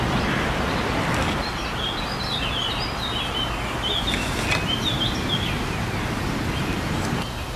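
Small birds chirping, a run of short quick chirps from about one and a half to four and a half seconds in, over a steady low background rumble of outdoor air.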